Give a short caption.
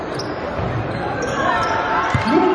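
Basketball bouncing on a hardwood gym floor several times, with sneaker squeaks and the echoing voices of spectators.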